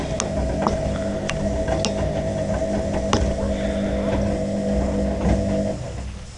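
A steady hum with a constant pitch, cut off about six seconds in, with four sharp clicks over the first few seconds.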